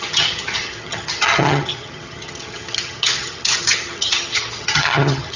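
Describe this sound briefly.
King crab legs being cracked open and handled: irregular sharp cracks, clicks and clatter of shell and utensils against dishes, some in quick clusters.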